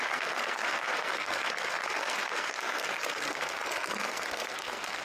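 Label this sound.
crowd applause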